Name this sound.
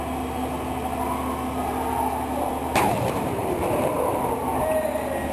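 explosion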